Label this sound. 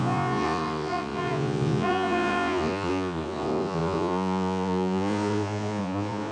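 car engine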